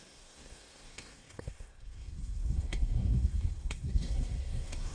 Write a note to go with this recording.
To create a garden for listening and international cooperation which appeals to all of the senses - this is the aim of Datscha-Radio. For 7 days, 24 hours, from 24th to 31st of August, we will be broadcasting directly from a typical Berlin garden patch. Rain or shine!